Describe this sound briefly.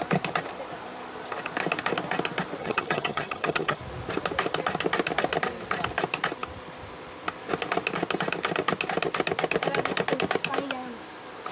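A carrot being rubbed rapidly back and forth over the stainless-steel grating blade of a plastic multifunction vegetable chopper.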